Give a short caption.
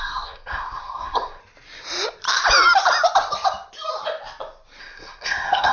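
Several men laughing hard in irregular bursts.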